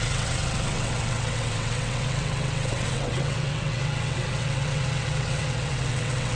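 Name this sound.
engine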